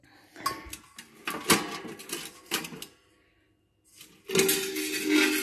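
Sheet-metal parts of a small stainless-steel pyrolytic pellet stove clinking and knocking as it is opened. About four and a half seconds in comes a longer grating metal-on-metal scrape with a ringing squeal.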